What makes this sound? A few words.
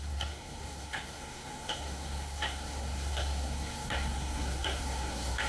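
pendulum clock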